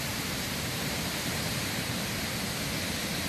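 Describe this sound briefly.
Waterfalls and white-water rapids rushing through a rock canyon: a loud, even rush of water with no breaks.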